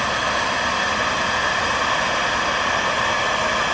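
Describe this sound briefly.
Electric heat gun switched on with a click.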